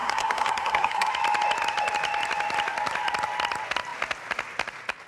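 Audience applauding and cheering, with dense rapid clapping and a held shout. It dies away toward the end.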